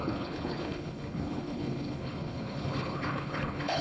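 Tomato and chilli masala simmering softly in a kadai, a faint bubbling. One sharp click near the end.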